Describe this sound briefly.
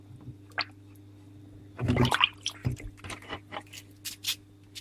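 Irregular clicks, knocks and wet squishing as a short-necked turtle is handled in and out of its tank water.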